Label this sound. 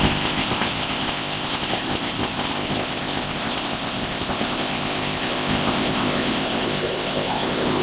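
rain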